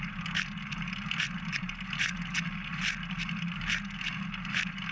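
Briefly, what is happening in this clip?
Single-speed bicycle rolling along a trail, heard from a camera mounted on its frame.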